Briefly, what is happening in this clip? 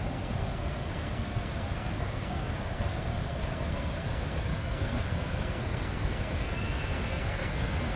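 Victoria Falls on the Zambezi River: the water pouring over the gorge makes a dense, steady rush.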